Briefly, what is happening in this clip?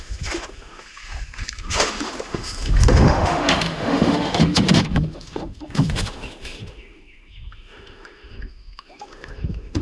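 A hooked smallmouth bass splashing at the surface and a landing net scooped through the water beside the boat, with sharp knocks against the hull.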